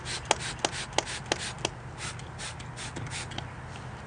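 Trigger spray bottle of soapy water squirted repeatedly at a tire valve stem's TPMS sensor cap to check for an air leak: a quick run of short hissing sprays with trigger clicks, about four a second, stopping about three and a half seconds in.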